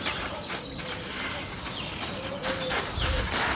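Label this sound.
bird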